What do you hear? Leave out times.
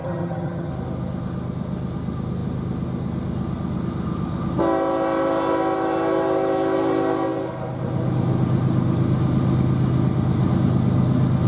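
A GE ES44AC diesel locomotive sounding its horn for a grade crossing in the long-long-short-long pattern.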